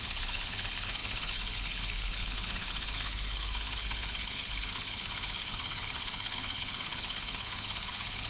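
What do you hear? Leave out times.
3Shape TRIOS intraoral scanner running steadily while scanning: a constant high-pitched whir with a low hum beneath it.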